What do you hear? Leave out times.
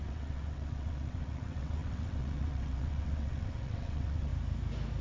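Subaru Impreza's flat-four boxer engine idling steadily at the exhaust, in an underground car park.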